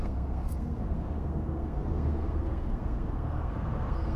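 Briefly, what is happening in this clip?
Low, steady rumble of a motor vehicle's engine.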